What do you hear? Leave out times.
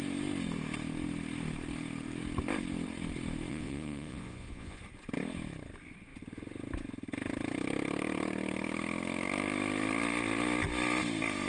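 Suzuki LT-R450 race quad's single-cylinder four-stroke engine revving under hard riding, its pitch rising and falling with the throttle.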